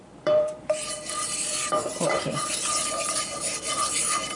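A wooden spatula knocks against a non-stick frying pan about half a second in, making the pan ring briefly, then rubs and scrapes steadily around the pan, spreading a film of oil over it.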